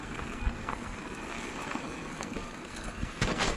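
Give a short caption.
Mountain bike rolling down a loose gravel and dirt trail: tyres crunching over stones and the bike rattling.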